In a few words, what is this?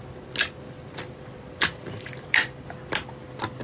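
slime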